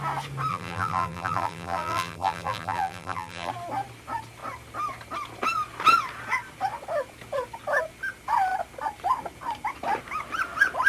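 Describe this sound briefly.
24-day-old puppies whining.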